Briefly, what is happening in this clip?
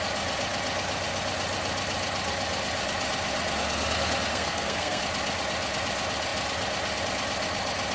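1974 VW Super Beetle's freshly rebuilt air-cooled flat-four idling steadily, warmed up and running smoothly on a re-jetted carburettor.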